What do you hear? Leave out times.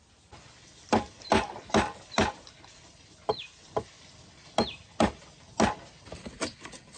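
Machete blade chopping and notching a wooden stick: sharp wooden knocks in short clusters.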